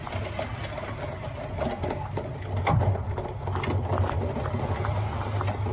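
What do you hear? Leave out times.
Scattered metal clicks and knocks from someone working open the stuck hood of a 1980 Chevrolet El Camino, over a low steady hum.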